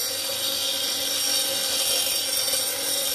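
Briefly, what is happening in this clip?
Parkside PDOS 200 C2 bench grinder, a 200 W induction-motor double grinder, with a piece of metal held against its coarse 36-grit wheel: a steady, hissing grind of metal on the spinning stone that covers the motor's hum.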